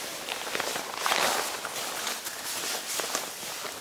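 Stiff nylon drysuit fabric rustling and crinkling, with many small crackles, as the crouched wearer squeezes trapped air out of the suit past the neck gasket. It is a little louder about one and a half seconds in.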